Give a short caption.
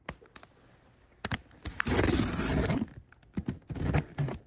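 A cardboard box and its packing being handled and opened: scattered knocks and clicks.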